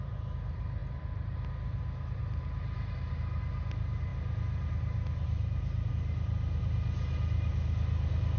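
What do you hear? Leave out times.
Diesel locomotives of an approaching freight train, led by a CN ES44AC with an SD70M-2 behind it. Their low engine rumble grows steadily louder as the train draws near, with a thin steady whine above it.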